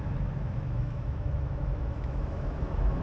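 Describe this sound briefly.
Steady low background rumble.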